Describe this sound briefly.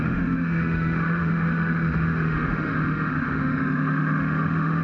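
Aprilia RSV4's V4 engine running hard under a lapping rider, its pitch rising and falling slowly through the corners and straights.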